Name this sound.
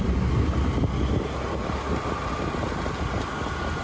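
motorbike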